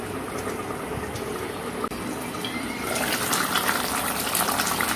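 Fish curry boiling in a kadai: a steady bubbling and sputtering of the gravy, which grows louder and crackly about three seconds in.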